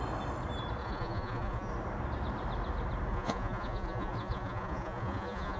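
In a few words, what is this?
bird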